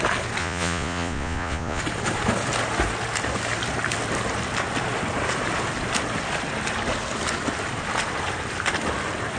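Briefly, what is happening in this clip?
Swimmers doing freestyle in a pool: arm strokes and kicks churning the water, with a steady wash of noise and many short, sharp splashes.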